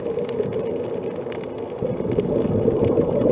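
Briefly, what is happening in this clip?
Scuba diver's regulator breathing heard underwater through a camera housing.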